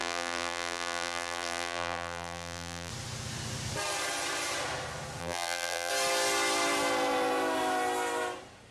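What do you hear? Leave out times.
Air horn on the lead EMD SD70ACe diesel locomotive sounding four blasts, long, long, short, long, the grade-crossing signal, over the low rumble of the approaching freight train. The last blast is the loudest and lower in pitch as the locomotive passes close by; after it the horn stops and the rolling train goes on.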